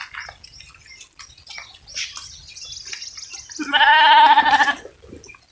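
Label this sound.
sheep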